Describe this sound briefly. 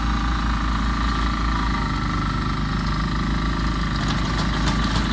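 Diesel engines of a Yanmar mini excavator and a Yanmar tracked mini dumper running steadily at work.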